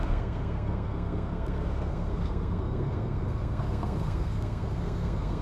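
Fishing trawler's engine running with a steady low drone, with wind and sea noise over it.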